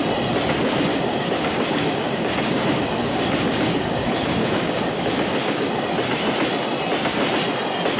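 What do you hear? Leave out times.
A level-crossing warning bell rings in a steady repeating ding. A long freight train of tank wagons passes close, its wheels clattering in a fast clickety-clack over the rail joints.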